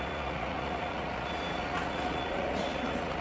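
A vehicle's reversing beeper sounding faint, short high beeps over a steady low hum.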